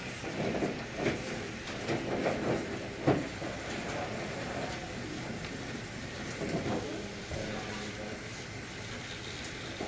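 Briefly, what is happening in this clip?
Motorized TrackMaster toy trains running on plastic track, with irregular clicks and clatter of plastic track and toys being handled. Children's voices come in briefly now and then.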